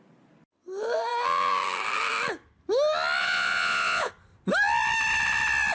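Tortoiseshell cat yowling three times, each cry long and loud, rising in pitch at the start and then held.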